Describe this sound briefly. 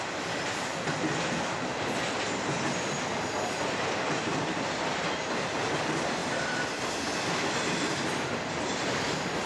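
Norfolk Southern intermodal freight train rolling past at close range: a loud, steady rush of steel wheels on rail with clattering from the cars and occasional short, high-pitched wheel squeaks.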